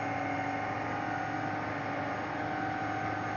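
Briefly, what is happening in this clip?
Truck-mounted SANY concrete pump's diesel engine running steadily while its hydraulic boom unfolds.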